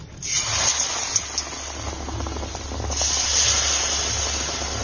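Batter-coated potato-and-flour snack deep-frying in hot oil in an aluminium kadai: a loud sizzling hiss that starts suddenly about half a second in as the battered piece hits the oil, and grows louder again about three seconds in.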